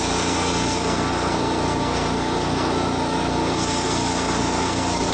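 Shop machine motor running steadily, with an even pulsing hum, cutting off abruptly near the end.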